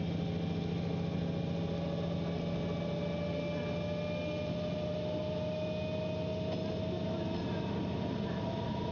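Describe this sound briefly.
Komatsu six-cylinder diesel engine of a KiHa 120 railcar pulling the train under acceleration: a steady drone with whining tones that climb slowly in pitch as the railcar gathers speed.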